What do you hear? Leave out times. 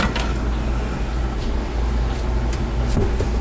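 A few sharp clinks of glass canning jars knocking against each other and the metal rack of a pressure canner as they are set in.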